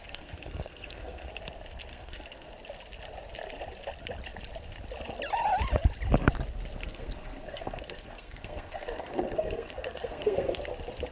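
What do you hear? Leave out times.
Muffled water sound recorded underwater through a GoPro's sealed housing.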